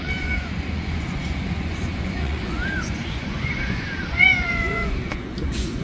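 Kittens meowing: several short, high mews, the loudest about four seconds in, over a steady low rumble.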